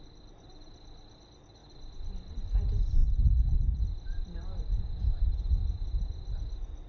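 Crickets chirping steadily in a continuous high trill. About two seconds in, a loud low rumble comes in and carries on unevenly, far louder than the chirping.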